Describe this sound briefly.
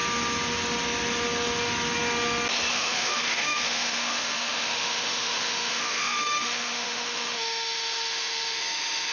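Avid CNC router spindle running a wide surfacing bit across a slab: a steady high whine over the rush of cutting and dust extraction. The pitch of the whine jumps at several edits.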